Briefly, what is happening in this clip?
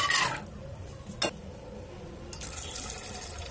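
An aluminium pressure cooker holding chickpeas in water is being handled. It gives a string of scattered metal knocks and clinks, some ringing briefly, with water sloshing.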